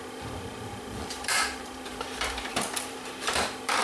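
Knocks and clatter of a VCR's plastic-and-metal chassis being handled and shifted on a bench with a screwdriver in hand: a few sharp knocks, the loudest about one and a half seconds in and again near the end.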